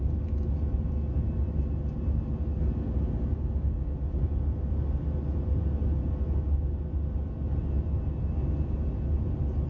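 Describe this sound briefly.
Airbus A319 jet engines and rushing airflow heard from inside the passenger cabin in flight: a loud, steady low drone with a few faint steady tones above it.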